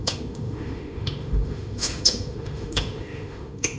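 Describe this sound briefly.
Close-up eating sounds: crab shell snapping and clicking under the fingers, and lips smacking and sucking meat from the shell and fingertips.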